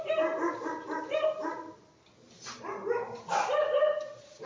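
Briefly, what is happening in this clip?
Dogs barking and yelping in three spells.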